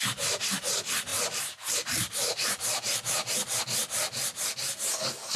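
Fine 240-grit sandpaper on a cork hand block rubbed quickly back and forth over cured polyester filler putty on a tabletop, in even scratchy strokes about five a second, sanding the dried filler back smooth.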